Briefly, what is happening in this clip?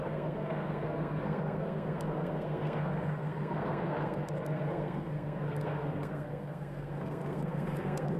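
Apache attack helicopter flying overhead: a steady rotor drone with a fast, even rotor beat.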